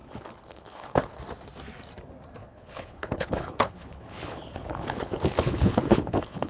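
Clear plastic packaging crinkling as boxed sarees are handled, with scattered clicks and a sharp knock about half a second in. The crackle grows denser near the end.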